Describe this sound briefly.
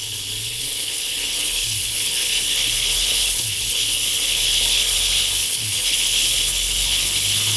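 KTM 1190 Adventure's V-twin engine with a MIVV Speed Edge slip-on exhaust, running at steady revs under a strong steady hiss.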